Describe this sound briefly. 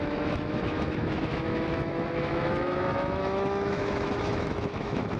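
2006 Triumph Daytona 675's three-cylinder engine under hard acceleration. Its pitch climbs several times and drops back in between.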